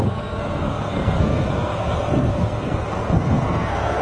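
Bell OH-58D Kiowa Warrior helicopter heard in the distance as a steady rumble of rotor and turbine, mixed with wind buffeting the microphone.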